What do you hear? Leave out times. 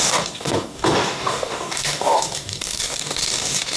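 Gold foil wrapper of a 2024 Gold Standard football card pack crinkling as it is handled.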